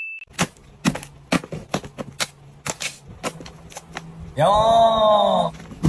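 A quick, irregular run of sharp clicks and taps, several a second. About two-thirds of the way through, a pitched sound lasting about a second swoops up and down.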